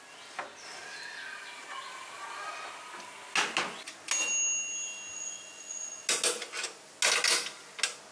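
A metal tray clatters into a small countertop toaster oven. The oven door then shuts with a metallic clank that rings for a couple of seconds, and a few more sharp metal clacks follow near the end as the door and rack are handled again.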